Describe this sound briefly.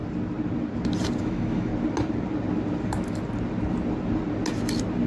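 Metal spoon clinking and scraping against a stainless steel bowl while cutting up boiled eggs and mixing them with masala.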